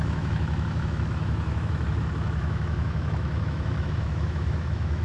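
Toyota LandCruiser four-wheel drives idling close by: a steady, low engine note with no revving.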